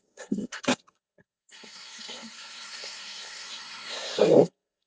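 Water running from a tap into a sink, starting about one and a half seconds in and cutting off abruptly about three seconds later, with a thump just before it stops. A few clicks and knocks come before the water starts.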